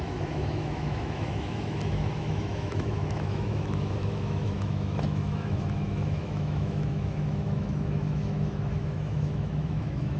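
Steady low engine hum of motor traffic, running evenly with no clear rise or fall, under a faint outdoor background.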